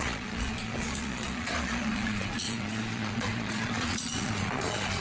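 Scattered light clicks and knocks of a dog's claws and footfalls on wooden floors and steps, over a steady low hum.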